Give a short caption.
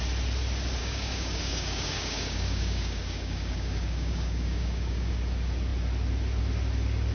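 Vehicle driving into floodwater covering the road, heard from inside the cabin.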